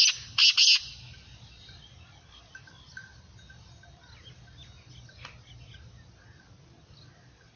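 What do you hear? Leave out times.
Black francolin calling.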